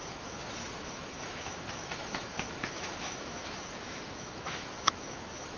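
Insects calling: a steady high-pitched buzz with a fainter chirp repeating about three times a second. A few soft clicks come midway, and one sharp click follows about four and a half seconds in.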